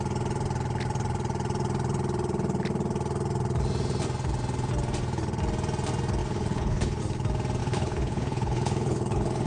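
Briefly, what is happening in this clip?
Motorized outrigger boat's engine running steadily at cruising speed, with the boat under way.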